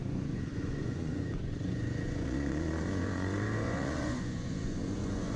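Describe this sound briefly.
Dirt bike engine, chiefly the ridden Kawasaki KLX300R's single-cylinder four-stroke, running loud and continuously on a rough trail, its pitch rising and falling several times as the throttle is opened and closed.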